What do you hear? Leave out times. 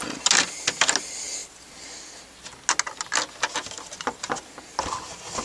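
Plastic Lego pieces clicking and rattling as a hand fiddles with the bricks at the base of the set on a baseplate.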